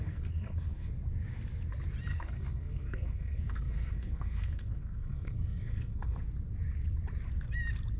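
Outdoor waterside ambience: a dense low rumble with a constant high thin whine over it, scattered short clicks and a few brief chirps.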